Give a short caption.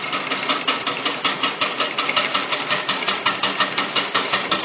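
Wire balloon whisk beating fresh cream by hand in a ceramic bowl set over an ice bath: a fast, steady clatter of whisk strokes against the bowl.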